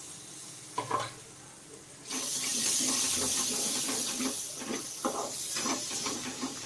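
Chopped onions hitting hot oil and besan in a pan: a sudden loud sizzle about two seconds in that slowly dies down, with the clicks and knocks of stirring against the pan.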